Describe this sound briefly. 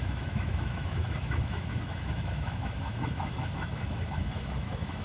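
Freight train hopper wagons rolling past with a steady low rumble.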